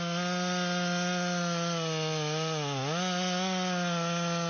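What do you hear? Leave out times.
A 60cc professional two-stroke chainsaw cutting at full throttle.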